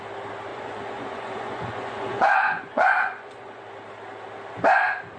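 A dog barking three times: two barks close together about halfway through and one more near the end.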